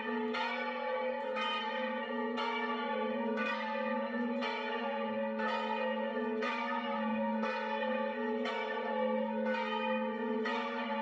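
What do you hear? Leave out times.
Two swinging bronze church bells of about 450 kg and 380 kg pealing together, heard from inside the belfry.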